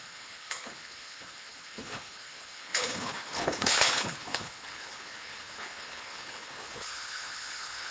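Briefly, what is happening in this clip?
Workshop sounds during steam-bending preparation of oak. A steady hiss of steam comes from a steam generator.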